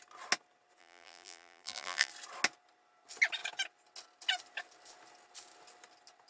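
Chopsticks clicking and tapping against a frying pan as searing potstickers are checked and turned: scattered sharp clicks in irregular clusters, over a faint steady tone that stops near the end.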